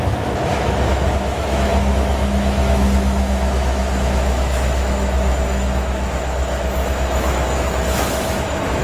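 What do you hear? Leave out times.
Double-stack container freight train rolling past, its wheels rumbling steadily over the rails.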